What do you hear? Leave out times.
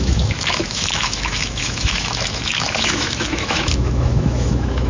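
Liquid fertilizer pouring from a plastic watering can onto potting soil, the stream splashing and trickling into the soil.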